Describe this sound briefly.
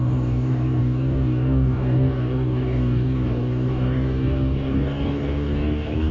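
Yamaha YXZ side-by-side's three-cylinder engine running under load, heard from inside the cab.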